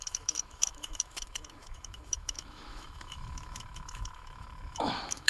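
Small clicks and rattles of fishing gear being handled, including a plastic fish lip-gripper, over a low rumble. A short whoosh comes about five seconds in.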